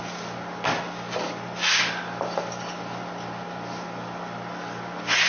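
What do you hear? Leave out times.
Handling noises on a workbench as hands set down a glue bottle and square up a mitered wooden picture frame held by wire spring clamps.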